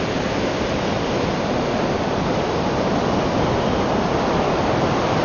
Soundscapes > Nature
beach morning - 12.22.23
Waves break on the shore, and other voices can be heard in between waves. Santa Cruz, California